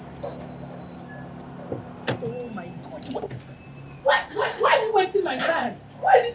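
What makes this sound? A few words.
car door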